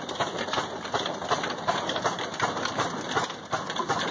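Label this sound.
stationary engine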